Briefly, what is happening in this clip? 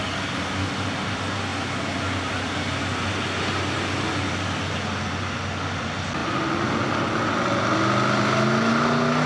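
Mini two-wheel-drive pulling truck's engine idling.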